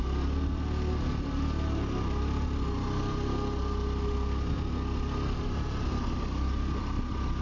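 Motorcycle engine running steadily while the bike is ridden along.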